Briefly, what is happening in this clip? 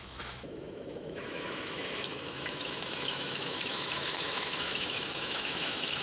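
Raw ground-beef patties sizzling as they go into hot oil in a pan on high heat.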